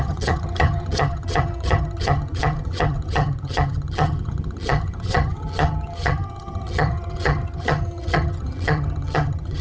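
Kitchen knife chopping white cabbage into thin strips on a wooden cutting board: a steady run of sharp knife strikes on the board, about three a second.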